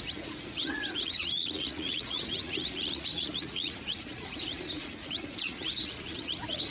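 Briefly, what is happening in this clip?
Gambel's quail chicks peeping continuously, many short high thin notes overlapping, with a few soft low calls from the adults.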